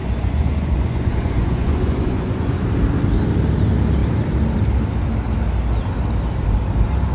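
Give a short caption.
Dense chattering of a huge flock of birds massed on power lines and flying overhead, many small high calls overlapping, over a steady low rumble.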